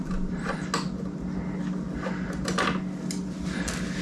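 Scattered light clicks and taps of a hand tool working the quick-release Allen fasteners on a motorcycle's plastic fairing, over a steady low hum.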